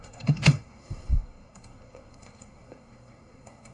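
Computer keyboard and mouse clicking: a few sharp key and button clicks in the first second and a half, with a soft thump among them, then fainter scattered ticks.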